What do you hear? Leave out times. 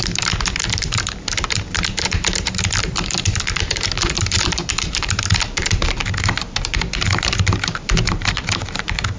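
Fast typing on a Logitech G915 Lightspeed low-profile mechanical keyboard, a rapid stream of key clacks, in a sound test of its GL switches.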